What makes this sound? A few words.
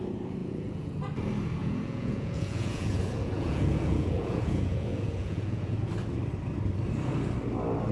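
motorcycle engine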